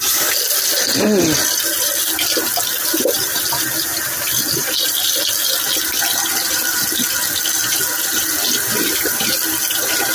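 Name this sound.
water tap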